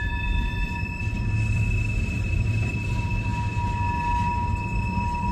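Freight train tank cars rolling past, their steel wheels squealing in several steady high tones over a continuous low rumble; the lowest squeal tone grows louder near the end.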